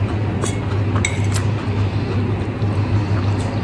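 A metal fork clinking and scraping against a plate several times in short, sharp, lightly ringing taps, over a steady low hum.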